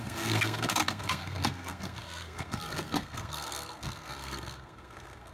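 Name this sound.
spinning top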